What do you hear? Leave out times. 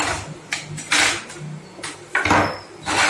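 Plastic and metal parts of a partly dismantled Epson L380 ink-tank printer being handled and shifted on a table, making several short bursts of clatter and rattle.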